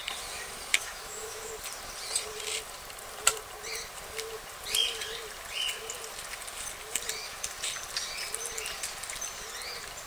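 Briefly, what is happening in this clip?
White domestic ducks calling quietly.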